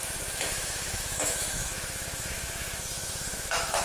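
Chopped onions and salt sizzling in hot oil in a pressure-cooker pot, with a few sharp clicks of a ladle against the metal as they are stirred.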